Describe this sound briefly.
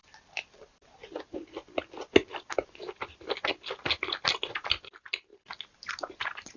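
A person biting into and chewing a dark chocolate macaron, a dense run of small crisp crunches from the shell.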